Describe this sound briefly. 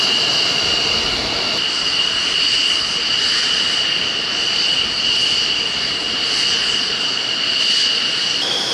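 F-16 fighter jets taxiing, their jet engines at idle with a steady high-pitched whine over a rushing noise.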